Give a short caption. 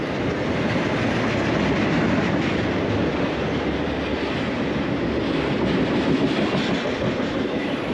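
Intermodal freight train's container well cars rolling past at close range: steady wheel and rail noise.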